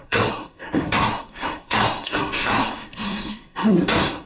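Slide hammer of a glue-pull dent repair kit knocking: a run of about a dozen sharp knocks, irregularly spaced at roughly two a second, as glue tabs are pulled on a car body panel.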